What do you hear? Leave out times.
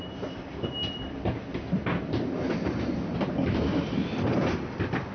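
Train in motion.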